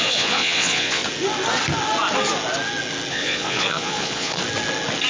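A volleyball being struck twice during a rally, a dull hit about one and a half seconds in and a sharper smack near the end, over the background voices of spectators.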